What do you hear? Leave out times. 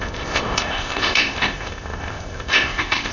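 Rotary telephone dial being turned and ratcheting back, with several sharp clicks.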